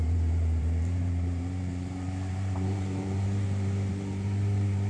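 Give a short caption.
Jeep Wrangler TJ engine pulling at low revs while towing another truck on a strap, its pitch rising and falling with the throttle.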